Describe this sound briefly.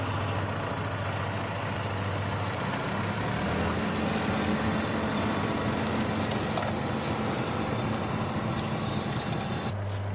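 Diesel engine of a John Deere 6125 tractor idling steadily.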